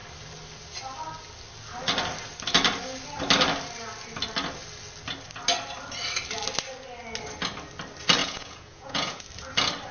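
Pav bun toasting on a hot iron tawa with a light sizzle, while a steel spatula scrapes and knocks against the griddle about a dozen times.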